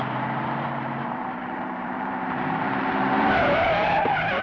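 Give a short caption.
Jeep engines running hard, their pitch slowly climbing, with tyres skidding on a dirt road.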